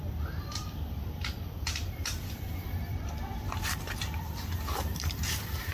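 Steady low rumble of street background, with a scattered run of short sharp clicks and ticks from about half a second in.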